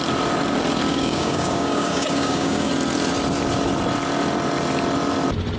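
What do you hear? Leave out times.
A steady engine drone made of several held tones.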